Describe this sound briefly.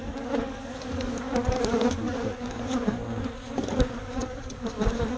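Honey bees buzzing around the microphone: a steady hum of many bees.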